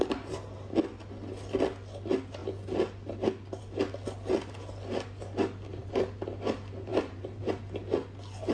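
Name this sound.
ice chewing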